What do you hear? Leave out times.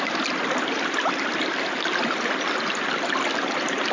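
Small forest creek trickling over logs and stones, with a bird's high, rapid trills repeating over the quieter first part.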